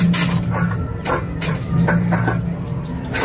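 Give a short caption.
Two German shepherd puppies eating wet mutton gravy and rice from a steel bowl and a ceramic bowl: wet lapping and chewing, with sharp clinks and knocks as muzzles push the bowls.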